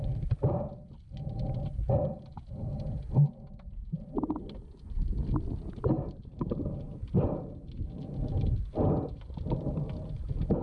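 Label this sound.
underwater noise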